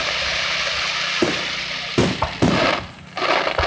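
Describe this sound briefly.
Aerial firework shells bursting overhead.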